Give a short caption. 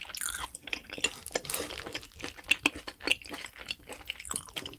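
Close-miked wet, sticky chewing and lip smacking of a spicy fire noodle wrap, a dense run of small squelches and clicks.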